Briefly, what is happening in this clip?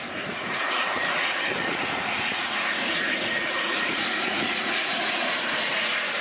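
Airbus A319 airliner on final approach passing close by.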